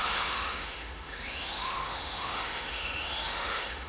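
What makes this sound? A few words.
RC car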